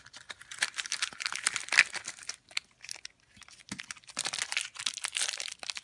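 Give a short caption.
A crinkly toy blind-pack wrapper being torn open and crumpled by hand.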